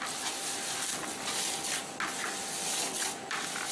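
Hands kneading and rubbing fresh chhena (crumbly curd cheese) in a plastic bowl: soft, irregular rustling and squishing strokes. A faint steady hum runs underneath.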